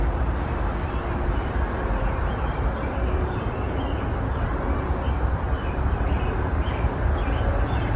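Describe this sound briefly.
Songbirds chirping now and then over a steady low background rumble.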